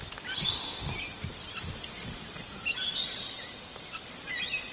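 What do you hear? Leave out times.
Wild birds chirping and calling: short, high calls repeated over and over, some in quick runs of several notes.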